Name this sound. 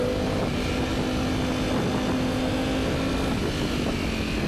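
motorcycle engine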